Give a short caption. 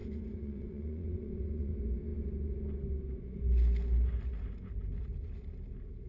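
A four-wheel drive's engine drones steadily as it drives over a soft sand track, over a constant low rumble. There are several louder bursts of rumble and rattle as the vehicle jolts along.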